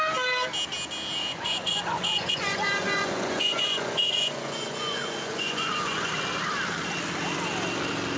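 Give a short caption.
Motorcycles and trikes passing slowly, engines running low.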